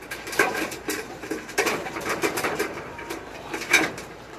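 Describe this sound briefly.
Racing pigeons cooing, mixed with close clicks and rustles of hands handling a pigeon near the microphone.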